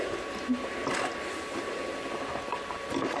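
Near-quiet room tone with a few faint clicks from the plastic Body Chan posable figure and its clear plastic stand being handled, with a small cluster of them near the end.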